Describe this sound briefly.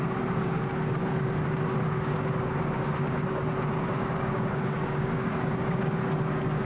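Turbine engines of a firefighting helicopter starting up.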